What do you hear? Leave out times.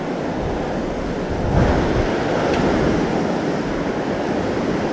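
Ocean surf washing on the beach, with wind buffeting the microphone.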